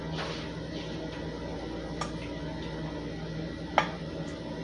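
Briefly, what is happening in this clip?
Hands scooping and scraping ground-beef mixture from a stainless steel mixing bowl: scattered light taps and clicks against the metal, over a steady low background hum.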